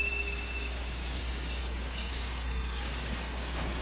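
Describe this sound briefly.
Conrail freight train's tank cars rolling slowly past, their steel wheels squealing on the rail in two steady high-pitched tones over a low rumble.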